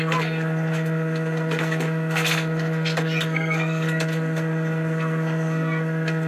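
A steady hum with a stack of even overtones, with short bird-like chirps and a few sharp clicks over it.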